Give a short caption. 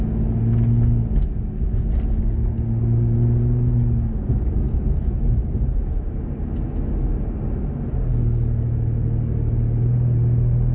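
Chevrolet Colorado Z71 pickup driving, heard from inside the cab.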